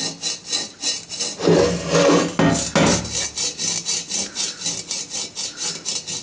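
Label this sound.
scouring pad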